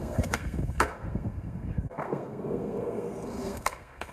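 Skateboard wheels rolling on concrete with scattered clacks. Near the end the board pops, flips and lands with a loud, sharp double clack.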